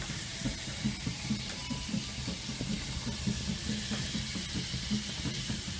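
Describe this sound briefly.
Beef steak sizzling steadily as it fries in hot oil in a pan, with a low steady hum underneath and a few light clicks.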